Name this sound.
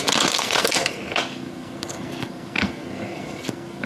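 card pack wrapper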